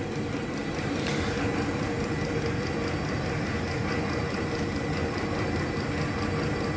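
Homemade flywheel motor-generator rig, with its motor, generator and flywheel on one shaft, running steadily: an even mechanical clatter of fast ticks over a faint steady hum.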